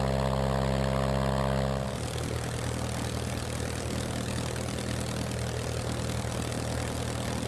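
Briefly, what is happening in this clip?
Walter Minor inverted inline air-cooled aircraft engines running steadily with their propellers turning.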